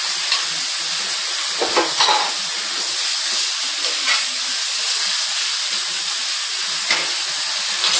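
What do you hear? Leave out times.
Canned chopped tomatoes sizzling in a hot oiled pan over fried onion and spices, a steady hiss. A slotted spatula stirs through them, giving a few short scrapes and knocks against the pan.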